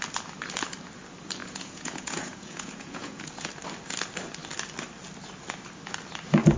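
Plastic snack pouch being handled, crinkling in irregular crackles, with a brief louder low sound a little before the end.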